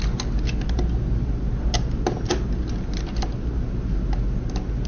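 Irregular light metal clicks and ticks as the key bars of a 1920s Monroe Model K mechanical calculator's keyboard are lifted by hand and slid onto their pins, over a low steady hum.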